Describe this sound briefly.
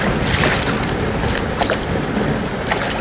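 A rainbow trout splashing in a landing net at the water's surface.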